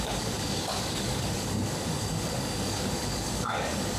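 Two short laptop keystroke clicks within the first second over steady room hum, then a brief spoken word near the end.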